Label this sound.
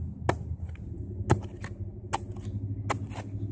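digging tool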